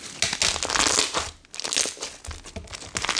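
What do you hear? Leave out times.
Clear slime with foam flower charms being stretched, folded and squeezed by hand, giving a dense run of crackling and popping from trapped air.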